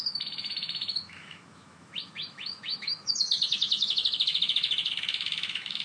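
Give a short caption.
Yellow domestic canary singing from its cage.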